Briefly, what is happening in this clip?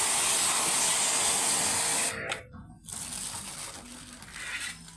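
Pressure washer running with a steady whine while its jet hisses against the fins of a split-type air conditioner's indoor evaporator coil, washing out the clogged dirt.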